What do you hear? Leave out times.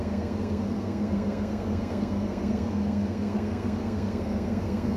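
Steady hum of a stationary ČD class 640 RegioPanter electric multiple unit, its auxiliary equipment running while the train stands at a platform.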